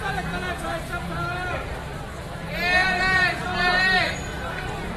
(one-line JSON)
{"title": "Chongqing Market, Banqiao Dist. - Traditional Taiwanese Markets", "date": "2017-04-30 17:08:00", "description": "Traditional Taiwanese Markets, vendors peddling, traffic sound", "latitude": "25.00", "longitude": "121.46", "altitude": "21", "timezone": "Asia/Taipei"}